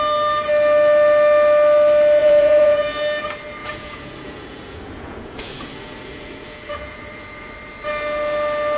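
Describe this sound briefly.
High-speed milling spindle of a Boschert CNC punching machine cutting 90° V-grooves into an aluminium–plastic composite panel: a steady, high whine while the cutter is in the material.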